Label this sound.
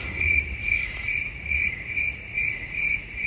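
cricket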